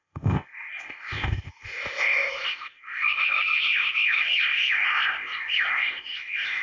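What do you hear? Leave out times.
Many small birds chirping on and off.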